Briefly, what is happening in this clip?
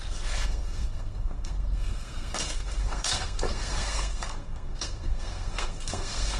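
Cardboard shipping box being opened by hand: the tape is slit, the flaps are pulled open and the contents are shifted, giving scattered scrapes, rustles and sharp knocks.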